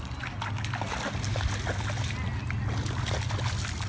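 Bare feet of a small child splashing through shallow standing water, an irregular run of light splashes over a steady low hum.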